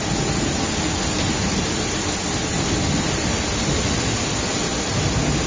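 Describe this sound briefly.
Automatic carpet washing machine running, its rotating brush discs scrubbing a carpet.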